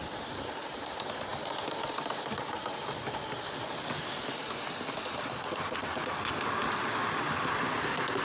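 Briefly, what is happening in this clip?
1/32 scale live-steam model of an NSWGR 38 class locomotive running with its goods train over a steady hiss.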